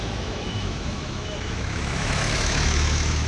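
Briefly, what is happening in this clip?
Road traffic noise: a steady wash of passing cars and a small truck, swelling as vehicles go by.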